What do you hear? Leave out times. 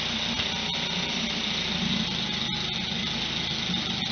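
A small garden tractor's engine running steadily.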